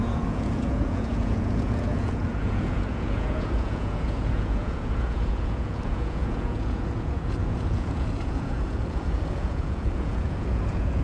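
Steady low rumble of boat engines on a canal, mixed with choppy water and wind buffeting the microphone.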